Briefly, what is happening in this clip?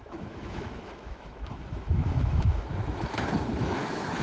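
African elephant splashing and wading through water, the water churning and sloshing around its body.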